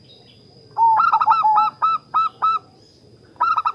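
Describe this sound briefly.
Zebra dove (perkutut) cooing.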